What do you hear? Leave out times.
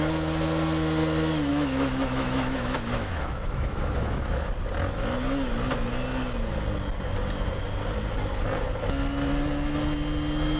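Motorcycle engine revved under throttle.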